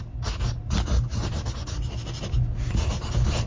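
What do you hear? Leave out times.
A pen scratching across paper in quick, uneven strokes, as in sketching a drawing, with a low rumble underneath.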